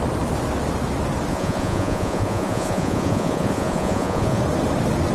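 Bombardier Traxx electric locomotive hauling a train of tank wagons approaching at low speed: a steady rumbling noise that grows slowly louder as it nears.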